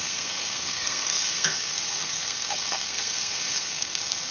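Scallops searing in a hot cast-iron skillet, a steady sizzle, with a couple of light knocks as they are turned with a metal spatula.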